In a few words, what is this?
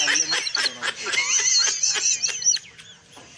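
laughter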